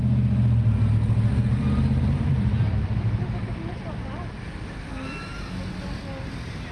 Rotterdam, Stadhuis, Rotterdam, Netherlands - Weena rotonde
Traffic jams, trams, cars, motorcycles, people. Very busy area in the city, especially on a Friday afternoon.